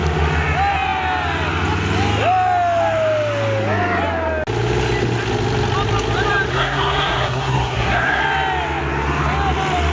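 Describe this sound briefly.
An open-top jeep's engine runs with a steady low pulse.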